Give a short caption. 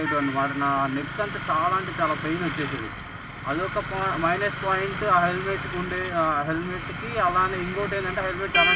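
A man talking through most of the stretch over the steady running noise of a Bajaj Dominar 400 motorcycle being ridden at road speed.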